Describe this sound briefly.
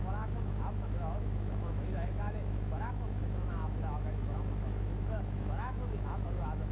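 A man talking steadily over a constant low hum, with a thin steady high whine above it.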